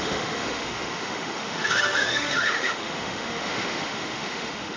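Surf washing steadily onto the beach. About two seconds in, a brief high-pitched wavering sound lasts about a second.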